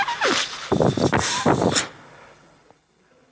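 A man blowing hard into a rubber balloon whose end has been cut off, so the air escapes and it will not inflate. There is a wobbling, squawking squeal from the rubber, then breathy puffs, lasting about two seconds.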